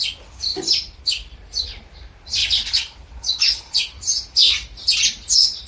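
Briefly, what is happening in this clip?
Small songbirds chirping busily: a quick string of short, high chirps and calls, some overlapping, with a few louder ones.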